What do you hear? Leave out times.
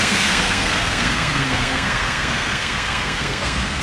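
Steady hiss of rain and car tyres on a wet street, with a low rumble underneath.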